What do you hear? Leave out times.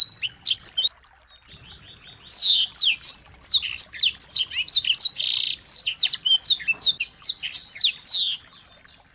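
A small songbird singing loud, long bouts of rapid, high chirps and trills.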